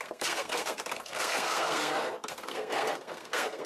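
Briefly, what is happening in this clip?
Thin clear plastic blister packaging being handled.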